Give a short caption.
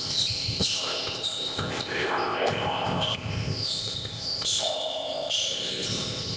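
Live pickup-style basketball game in a gym: the ball bounces on the hardwood court, sneakers squeak in short high chirps, and players' voices call out now and then.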